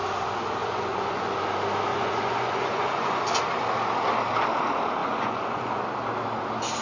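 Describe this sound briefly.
Road traffic: a heavy truck and cars passing, a steady engine and tyre noise that holds level throughout.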